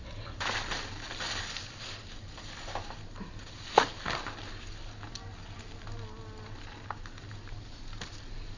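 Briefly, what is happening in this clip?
Fresh radish greens rustling and crackling as they are sorted and pulled apart by hand, in irregular bursts.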